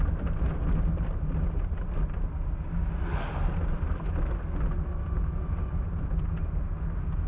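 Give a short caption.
A car driving, recorded by a dashcam microphone: steady low rumble of engine and road noise.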